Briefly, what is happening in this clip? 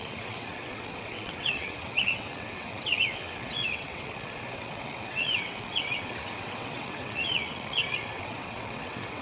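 Nature soundscape of steady rushing water with many short, high chirps from small animals, often in pairs, and a faint steady high tone underneath.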